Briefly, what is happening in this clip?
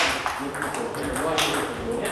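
Sharp clicks of a celluloid table tennis ball bouncing, a few times early on, over background voices.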